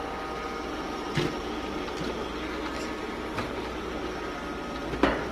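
Shark robot vacuum running across a rug, a steady motor and brush hum with a thin whine in it, with a few brief clicks along the way.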